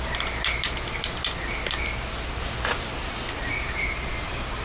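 Light metallic clicks and taps of motorcycle intake manifold pipes and their nuts being handled and fitted onto the engine: about half a dozen sharp ticks, scattered over the first three seconds.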